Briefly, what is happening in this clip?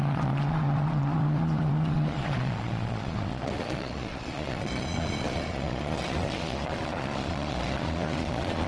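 Tatra trams running on street track.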